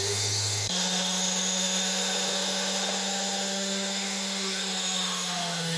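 Washing-machine motor running steadily, spinning a wooden pulley on its shaft while a chisel is held against it to turn it down: a steady motor hum under a continuous dry scraping of the blade on the wood. The sound jumps to a different hum about half a second in and cuts off suddenly near the end.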